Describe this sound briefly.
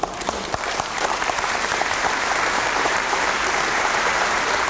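Audience applauding.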